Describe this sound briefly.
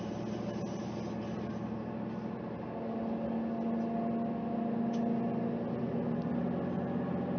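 A Class 185 diesel multiple unit on the move, heard from inside the carriage: the underfloor Cummins diesel engine drones steadily over the rumble of the wheels on the rail.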